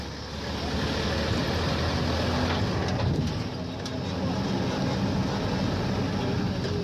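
A running motor vehicle: a steady low engine hum under continuous road noise.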